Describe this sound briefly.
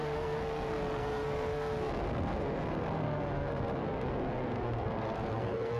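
Formula 1600 single-seater race car's engine, loud, held at steady high revs.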